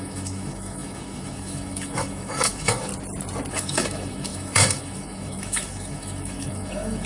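Sparse light clicks and knocks of dishes, utensils and plastic food containers being handled at a meal table, the sharpest knock just before four and a half seconds in.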